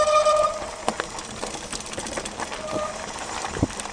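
Chromag Stylus mountain bike rolling fast down a dirt singletrack. A steady high-pitched whine from the bike runs through the first second and returns briefly about three seconds in, over tyre noise and scattered knocks from trail bumps, the sharpest a thump just before the end.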